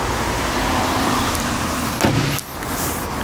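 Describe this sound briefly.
Audi RS5's 4.2-litre V8 idling steadily with a low hum.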